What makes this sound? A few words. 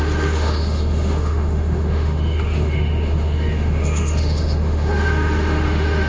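train horn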